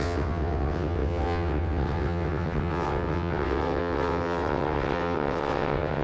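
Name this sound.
airplane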